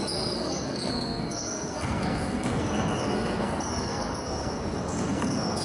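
Basketball game sounds on an indoor court: sneakers squeaking sharply on the floor again and again, and a ball bouncing, over a steady background noise from the hall.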